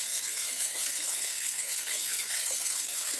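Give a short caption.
Water from a natural mountain spring spilling down a small rocky cascade: a steady, close splashing and spattering rush, bright and hissy.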